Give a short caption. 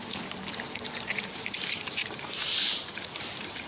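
Two puppies eating cooked rice from a plastic bowl: quick, irregular small clicks of chewing and smacking.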